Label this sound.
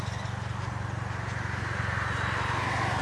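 engine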